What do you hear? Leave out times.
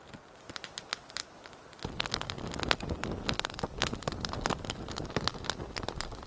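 Small campfire of dry sticks crackling, with scattered sharp pops and snaps.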